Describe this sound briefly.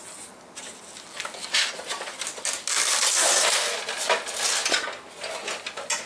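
Thin titanium stove parts being handled: scattered light metallic clinks and rattles.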